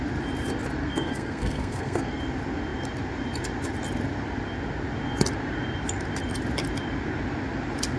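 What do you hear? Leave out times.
Great tit on a wooden feeder tray of seeds and nuts: scattered sharp taps and clicks of its beak and feet on the wood and seed shells, over a steady background hum.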